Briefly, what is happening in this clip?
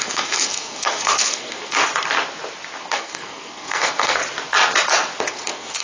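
Foil cat-food pouches crinkling as cats handle them.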